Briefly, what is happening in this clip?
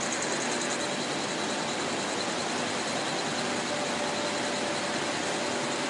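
Macaroni production line machinery running: a steady, dense mechanical noise with a faint high whine from the extruders and conveyor.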